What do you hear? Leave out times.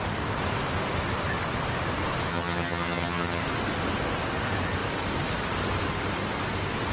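Steady rush of a mountain stream tumbling over rocks in small cascades, an even hiss-and-roar of water.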